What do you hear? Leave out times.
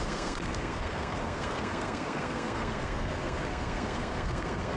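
Steady rushing of a fast-flowing river current.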